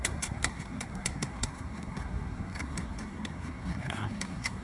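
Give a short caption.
Knife blade scraping the coating off the lettering of an Iron Grip dumbbell.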